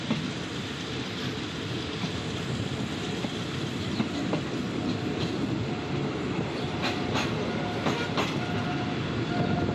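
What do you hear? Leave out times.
Passenger train running, heard from an open window: a steady rumble and rush of air, with the clickety-clack of the wheels over the rail joints and scattered sharp clicks.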